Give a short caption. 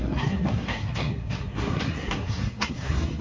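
Train running along the track, heard from on board: a steady rumble with the irregular clickety-clack of steel wheels over rail joints.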